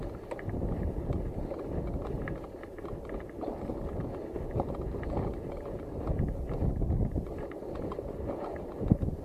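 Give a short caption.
Mountain bike riding a muddy dirt track: the tyres churn through mud and puddles with a steady rumble, and the bike rattles with scattered sharp knocks over bumps, while wind buffets the microphone.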